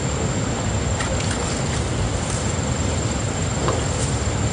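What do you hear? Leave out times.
Outdoor ambience: a steady low rumble with a thin, steady high-pitched tone over it, and a few faint clicks and taps.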